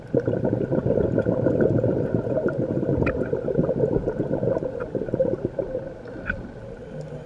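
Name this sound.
scuba bubbles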